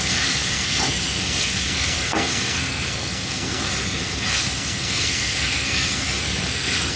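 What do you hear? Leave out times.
Chicken pieces in masala sizzling as they fry in a kadai, stirred and scraped by a wooden spatula.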